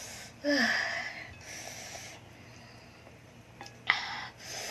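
A woman breathing hard through her open mouth, four hissing breaths with a short voiced gasp on the first, a pause, then two more, the first of those sharp. She is huffing to cool her mouth from the burn of spicy Korean noodles.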